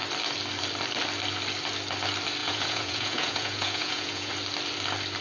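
Hot oil sizzling as mustard seeds, chana dal, urad dal, green chillies and curry leaves fry in a nonstick pan, with many small crackling pops, stirred with a silicone spatula.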